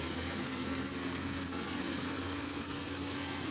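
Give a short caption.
Heavy diesel trucks on a wet mountain road: a three-axle dump truck's engine and tyres on the wet asphalt.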